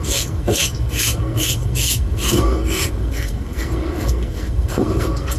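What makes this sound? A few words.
safety razor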